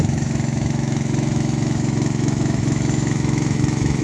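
Small engine-driven water pump running steadily, with a brief knock just after the start.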